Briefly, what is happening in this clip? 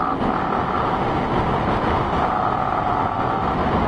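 Riding a Yamaha Sniper 150 underbone motorcycle: its engine runs steadily under a constant rush of road and wind noise, with a whine that drifts slowly up and down in pitch.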